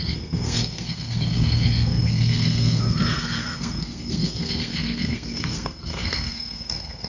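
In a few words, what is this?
cricket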